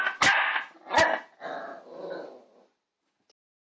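Small white terrier puppy barking sharply at a knocked-over remote control: three loud barks in the first second and a half, then a couple of fainter, rougher sounds.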